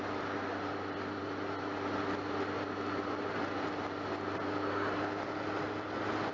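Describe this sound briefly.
BMW motorcycle engine running under way with wind and road noise. Its note holds steady.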